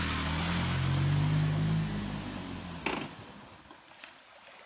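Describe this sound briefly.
Small step-through motorcycle engine running as it ploughs through river water with splashing.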